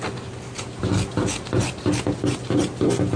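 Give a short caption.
Scissors cutting through fabric in a quick, irregular series of short snips, with the cloth rustling as it is pulled and turned.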